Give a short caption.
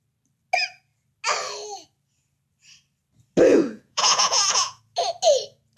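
A baby laughing in repeated bursts with short silences between.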